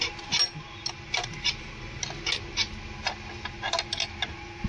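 A dozen or so light clicks and taps at uneven spacing over a faint steady hum, with no engine running.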